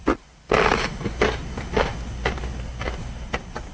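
A person biting into a crunchy snack and chewing it: a sharp crack, then crunches roughly every half second that grow fainter.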